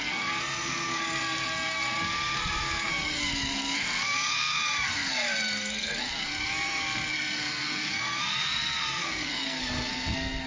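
Miya Epoch 900 electric deep-drop reel's motor whining as it winds in line, its pitch sagging and climbing back several times, each time about a second or two long. It is winding up a hooked fish from depth.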